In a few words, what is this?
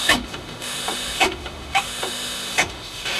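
oil pump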